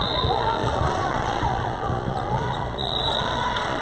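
Gym hubbub from players and spectators calling out, with scattered thumps of a ball and feet on a hardwood court.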